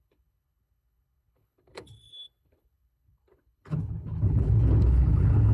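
A New Holland LS180 skid steer's diesel engine is started: a click and a short high beep, then about two seconds later the engine catches suddenly and runs steadily.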